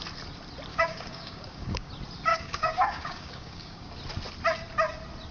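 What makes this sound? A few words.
dog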